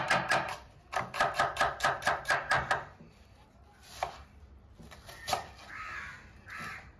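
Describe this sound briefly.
Knife slicing onions on a wooden cutting board.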